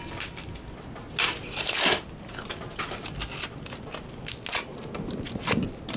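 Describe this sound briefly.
Dry, papery onion skins crackling and tearing as they are peeled off yellow onions by fingers and a small knife, in a quick irregular run of crinkles.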